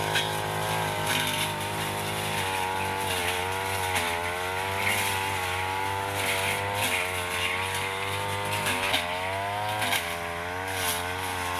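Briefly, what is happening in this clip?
Backpack brush cutter engine running at high speed while its blade cuts through dense undergrowth, the engine note wavering up and down as the load changes.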